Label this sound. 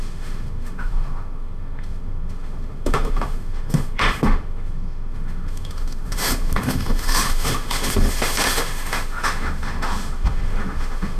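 pack wrapper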